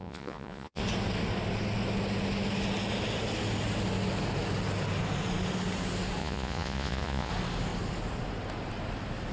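Steady hiss of heavy rain falling on the lake and the boat, with a low steady hum beneath it; it begins abruptly about half a second in after a short dropout.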